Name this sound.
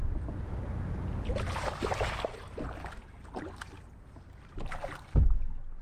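fish splash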